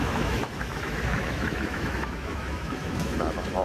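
Steady low rumble of city traffic mixed with wind buffeting a phone's microphone, with faint voices near the end.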